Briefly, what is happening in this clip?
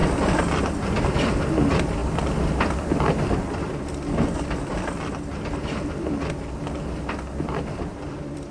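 A bird calling in short, low cooing notes, with scattered sharp clicks and a faint steady hum behind.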